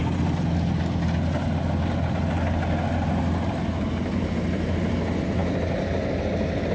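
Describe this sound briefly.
Rice combine harvester running close by, its diesel engine giving a steady low drone as the header cuts through the rice.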